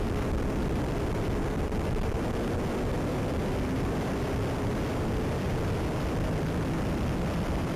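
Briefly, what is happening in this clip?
Motorcycle riding at speed: a steady rush of wind and road noise on the bike-mounted microphone, with the engine's note underneath, its pitch drifting slowly up and down.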